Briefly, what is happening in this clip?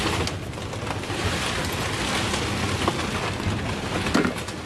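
A steady hiss, with a couple of light clicks as hands handle the metal clutch parts of a small motorcycle engine.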